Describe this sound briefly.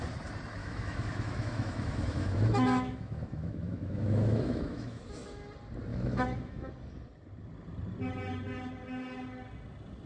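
Scania truck pulling away with its diesel engine running, and truck horns sounding.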